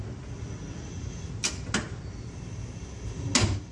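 Gas stove burner being lit: two sharp igniter clicks about one and a half seconds in, then a louder click with a soft low thump near the end as the burner catches.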